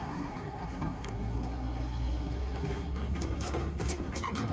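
Diesel semi-truck pulling an aluminium livestock trailer, driving slowly past with a steady low engine hum and a faint wavering whine. Rattling clanks thicken over the last couple of seconds.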